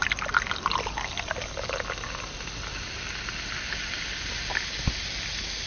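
Carbonated energy drink poured out of a can, faint, with a couple of seconds of splashing and then a fine fizz of bubbles that slowly dies away.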